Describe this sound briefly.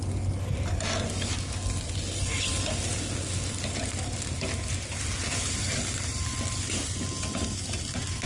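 Chicken thighs sizzling on the grate of a charcoal kettle grill, with scattered clicks and scrapes of metal tongs on the grate as the pieces are turned over.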